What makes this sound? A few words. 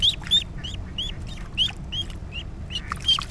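duckling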